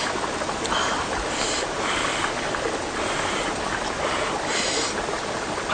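Water sloshing and splashing in repeated strokes, every second or so, over a steady wash of noise.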